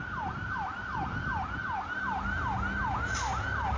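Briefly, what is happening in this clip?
A fire engine's siren on a fast yelp.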